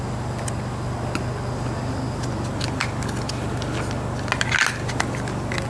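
Light clicks and taps of the plastic Apple EarPods case being handled, with one sharp click halfway through and a quick run of louder clicks near the end as the case is put aside, over a steady low hum.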